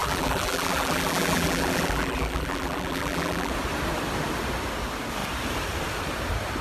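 Sea surf breaking and washing up a sandy beach, louder for a moment about half a second in, with wind rumbling on the microphone.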